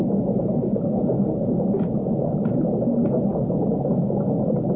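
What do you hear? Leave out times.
Underwater ambience: a steady, dull wash of water noise with occasional faint clicks.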